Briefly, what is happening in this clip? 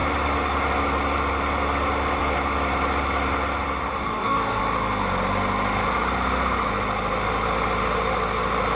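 Kawasaki ZX-6R's inline-four engine running at low revs as the bike rolls slowly, steady with small rises and dips in pitch.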